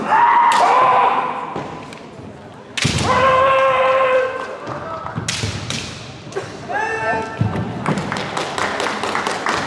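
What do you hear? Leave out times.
Kendo fencers' long, held kiai shouts, mixed with sharp cracks of bamboo shinai strikes and thumping stamps on a wooden hall floor.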